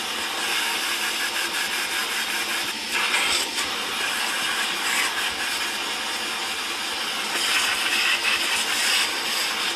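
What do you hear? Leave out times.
A vacuum cleaner running steadily during interior cleaning.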